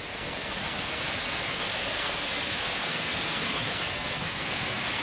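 Heavy hurricane rain falling steadily, a constant even hiss.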